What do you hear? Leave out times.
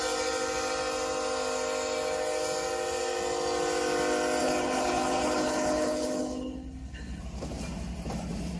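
Freight locomotive's multi-chime air horn sounding three blasts.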